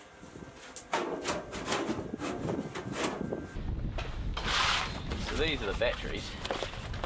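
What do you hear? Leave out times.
Aluminium sheet-metal battery box knocking and scraping against the aluminium hull tube as it is worked into the tube's opening, with a string of short metal knocks.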